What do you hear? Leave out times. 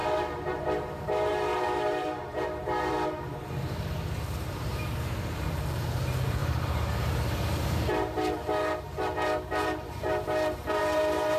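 CSX freight train's diesel locomotive sounding its multi-tone air horn in two spells of blasts.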